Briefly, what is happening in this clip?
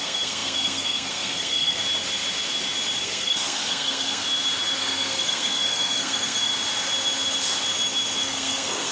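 Factory machinery running.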